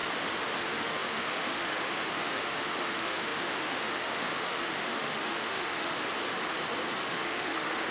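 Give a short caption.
Heavy rain pouring down in a steady, loud, even hiss.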